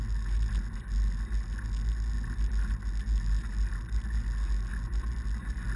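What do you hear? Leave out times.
Fatbike riding over a packed-snow path: a steady low rumble of wind buffeting the camera's microphone mixed with the fat tyres rolling over snow.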